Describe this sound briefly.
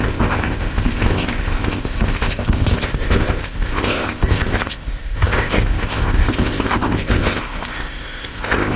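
Mountain bike being ridden fast down a dirt singletrack: tyres rolling over dirt and roots, with the bike's chain and frame rattling in many sharp clicks over the bumps, and wind rumbling on the microphone.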